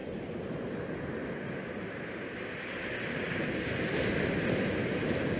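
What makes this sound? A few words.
wind noise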